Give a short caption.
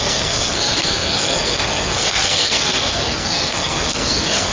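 Steady high-pitched insect trill, as of crickets, with scattered faint chirps over it.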